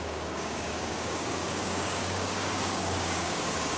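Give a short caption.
Busy city street traffic: steady road noise.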